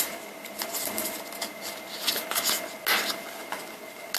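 A memory card's small retail package being handled and worked open by hand: faint rustling and light clicks, with two sharp snaps about three seconds in and near the end.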